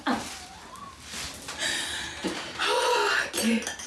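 Women's laughter dying away: the tail of a laugh at the very start, then soft breathy gasps, and a short chuckle about three seconds in.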